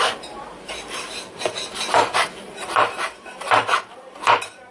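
Chef's knife dicing raw potato on a plastic cutting board: several separate sharp knocks of the blade striking the board, coming a little under a second apart in the second half.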